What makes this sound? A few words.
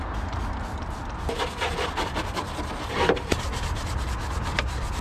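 scrubbing brush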